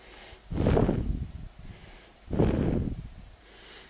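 A man breathing out twice into a close microphone, two soft noisy breaths each under a second long, about a second in and again near three seconds.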